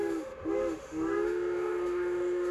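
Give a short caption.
A train horn sounding a chord of several notes: a long blast, another long blast, two short toots.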